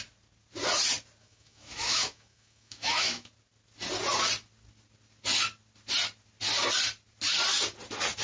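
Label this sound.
palette knife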